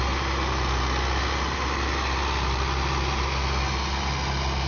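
Tractor diesel engine running steadily with a deep, even note and no change in speed.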